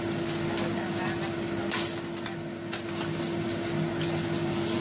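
Aluminium foil crinkling and rustling as it is handled and pressed down over the rim of a bowl, with one sharp crackle about two seconds in, over a steady hum.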